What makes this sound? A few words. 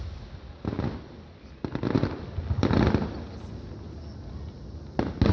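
fireworks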